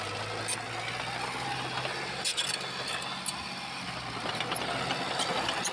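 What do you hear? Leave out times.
Diesel engine of heavy earthmoving machinery running and working, its pitch rising and falling with the throttle, with occasional sharp clicks and clanks.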